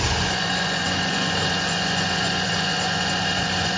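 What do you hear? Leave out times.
Wood lathe motor running steadily, turning a wooden shaft between centres.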